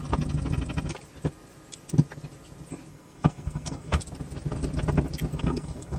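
Small precision screwdriver driving screws into the base of a toy display stand: faint scraping and light clicking as the screw turns, with a couple of sharper ticks about two and three and a half seconds in.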